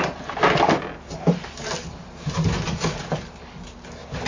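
Cardboard packaging being handled: irregular rustling and scraping with a string of light clicks and knocks as a boxed heating element is moved about in a shipping box.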